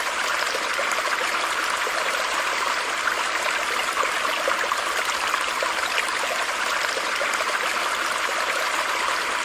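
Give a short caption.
Water running steadily in a garden koi pond, an even, unbroken rush of moving water with no changes or pauses.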